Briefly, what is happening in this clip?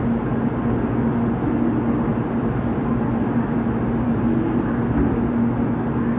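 Steady drone of railway train equipment with a constant low hum, unchanging throughout.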